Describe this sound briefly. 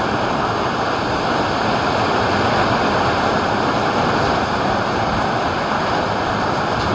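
Rain pouring down steadily in a thunderstorm.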